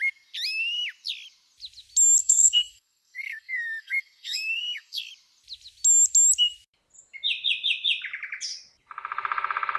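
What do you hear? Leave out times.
Bird songs and calls in quick succession, starting with a great tit's chirps and whistled phrases. Later come rapid trills, repeated chirps and harsh buzzy calls.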